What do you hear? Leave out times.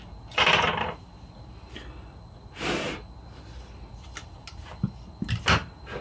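Small plastic fan parts of a graphics card cooler being handled and pried apart on a desk: scattered clicks, taps and knocks as the jammed fan's blade comes off its hub.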